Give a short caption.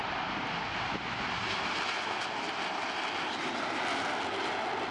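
Formation of twin-engine F/A-18 Hornet jets taking off and climbing away, their engines making a loud, steady jet noise that holds level throughout.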